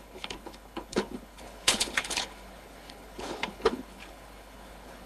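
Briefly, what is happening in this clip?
Button mushrooms being harvested by hand.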